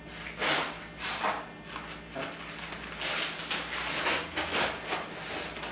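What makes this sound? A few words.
wrapping paper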